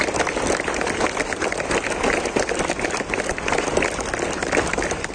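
A crowd of schoolchildren clapping hands in steady applause, welcoming a guest, stopping at the very end.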